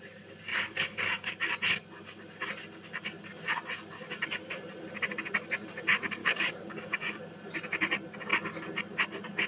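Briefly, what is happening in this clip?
Cotton bud rubbing pencil graphite on paper in quick, short back-and-forth strokes, blending the shading.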